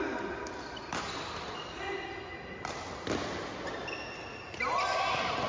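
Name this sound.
badminton racket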